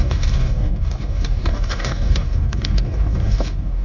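Car cabin rumble while driving: a steady low road and engine noise, with scattered light knocks and rubbing close to the microphone.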